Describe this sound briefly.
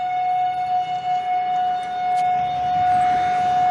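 A low engine hum.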